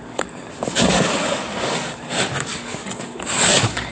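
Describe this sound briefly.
Handling noise from a phone being picked up and moved: rustling and rubbing, with a couple of sharp clicks.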